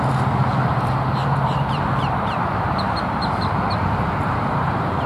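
A scattering of short, high, falling bird chirps over a steady outdoor background hiss, with a low steady hum that stops about halfway through.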